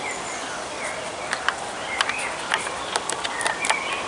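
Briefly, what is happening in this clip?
Small birds chirping in short, scattered calls.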